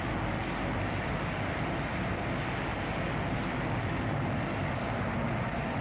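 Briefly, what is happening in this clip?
Steady, loud machinery noise from a steel ball rolling mill line running, with its electric drive motor and gearbox turning the rolls. A faint, steady high whine runs through it.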